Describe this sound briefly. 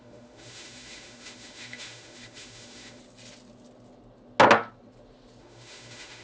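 Dishware being handled while breaded chicken pieces go into a buttered baking dish.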